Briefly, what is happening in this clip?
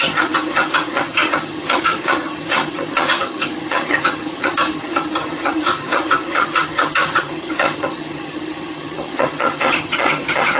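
A metal spoon clinking against a mug while stirring gravy powder into cold water, over the steady hum of a kitchen extractor fan.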